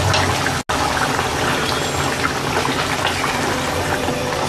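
Fish curry boiling in a pan: a steady bubbling with small pops and spits. A wooden spatula stirs through the thick gravy near the end.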